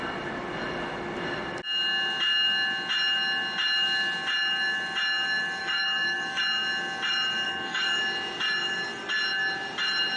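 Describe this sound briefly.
NJ Transit commuter train running slowly alongside the platform, its wheels squealing against the rails in several high steady tones that pulse over the rumble of the cars.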